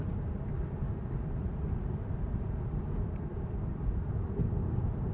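Steady road and tyre noise heard inside the cabin of a Tesla electric car cruising at about 45 mph: an even, low rumble.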